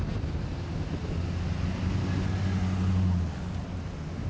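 Steady rushing outdoor noise under a low vehicle engine hum that swells from about a second in and drops off sharply a little past halfway.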